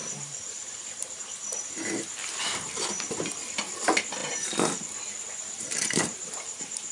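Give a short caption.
Scattered knocks, scrapes and clicks as a bamboo tube is pushed and shifted into a wood fire on the hearth.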